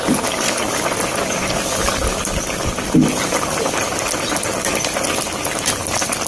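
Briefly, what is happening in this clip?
Pork-blood stew (tinumis) boiling hard in a wide pan, bubbling with dense popping and crackling.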